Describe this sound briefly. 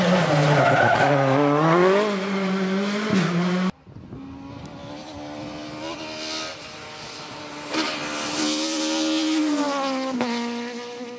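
Rally cars driven hard on a tarmac special stage, engines revving up and falling back through gear changes as they pass.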